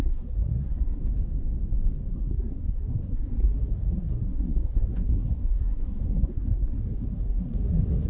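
Airbus A320 cabin noise during the takeoff roll, heard from a window seat over the wing: the engines at takeoff thrust and the wheels on the runway make a steady, loud, deep rumble.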